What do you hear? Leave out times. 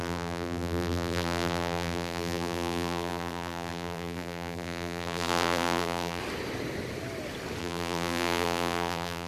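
Small sea waves breaking and washing up a sandy beach.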